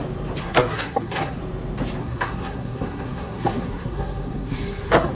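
Footsteps on a hard floor, then a swinging wooden door being pushed open and falling shut, with two louder knocks near the end.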